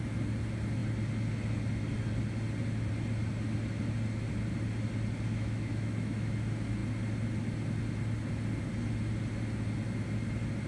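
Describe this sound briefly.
Steady cabin noise inside a taxiing Boeing 777-200LR, its General Electric GE90 engines at idle: a constant low hum with a faint high whine.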